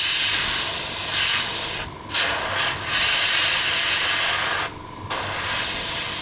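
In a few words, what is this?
airbrush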